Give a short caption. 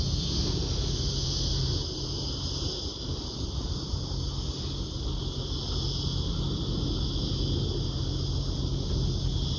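Distant jet airliner's low rumble as it climbs away, under a steady high-pitched insect chorus.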